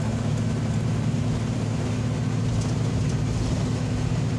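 Mitsubishi Fuso truck's diesel engine running steadily on the move, heard from inside the cab as a loud, even drone with road noise over it.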